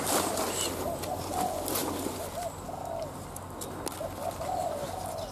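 Spotted doves cooing: two runs of soft, low, arched coos, with a single sharp click about three and a half seconds in.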